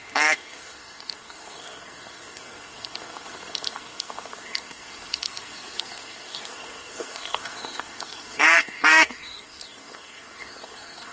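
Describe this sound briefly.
A duck quacking close by: two loud double quacks.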